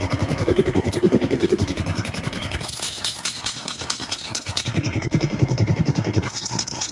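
Pneumatic impact wrench hammering as it undoes truck wheel nuts, with a fast rattle and hiss of air, in two bursts: one starting about two and a half seconds in and one about six seconds in. Before the first burst a steady motor runs underneath.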